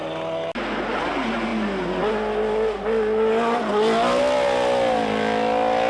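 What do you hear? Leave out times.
Race car engines accelerating hard uphill, the pitch climbing and dropping with each gear change.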